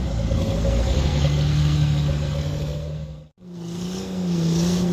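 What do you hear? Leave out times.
Off-road 4x4 engine revving up and down under load on a muddy climb.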